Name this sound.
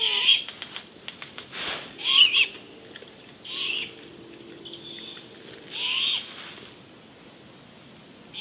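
owl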